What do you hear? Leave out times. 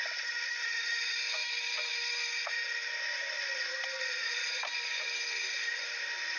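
Corded electric lawnmower running with a steady hum, heard muffled through a window.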